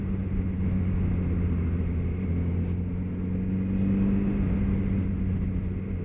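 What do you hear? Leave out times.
Suzuki B-King motorcycle's inline-four engine running under way, its pitch rising and falling as the throttle is opened and closed.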